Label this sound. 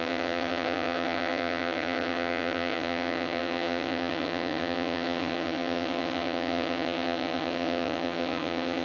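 jet engine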